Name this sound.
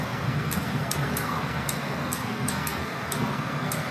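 computer mouse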